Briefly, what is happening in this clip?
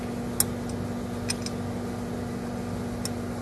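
Scattered light clicks and taps from hand work around the engine's oil pump and pickup-tube bolt, over a steady low hum.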